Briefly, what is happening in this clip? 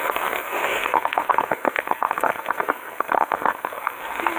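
A hooked herabuna (Japanese crucian carp) splashing at the surface as it is played in and brought over the landing net.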